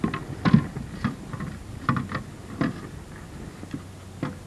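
Irregular light knocks and clicks from handling a freshly landed largemouth bass and gear aboard a plastic kayak, the loudest about half a second in.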